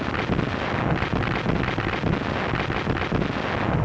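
Rocket barrage from an assault landing craft striking a beach: a loud, dense crackling roar of launches and bursts with no single blast standing out.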